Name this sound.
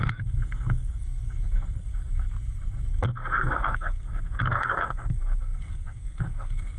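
stream water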